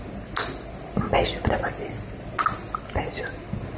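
Close-miked whispering with sharp lip-smack kiss sounds, one about half a second in and a quick double one about two and a half seconds in. A faint, steady high-pitched whine runs underneath.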